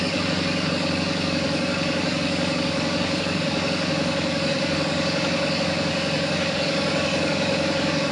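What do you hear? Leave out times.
BMW GS boxer-twin engine idling steadily.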